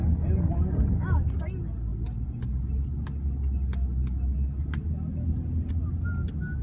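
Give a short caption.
Car cabin noise while driving: a steady low rumble of road and engine noise heard from inside the car.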